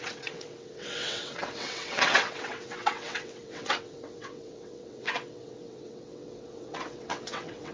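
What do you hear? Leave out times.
Scattered light clicks and knocks of small objects being handled and set down on a table, over a steady low hum.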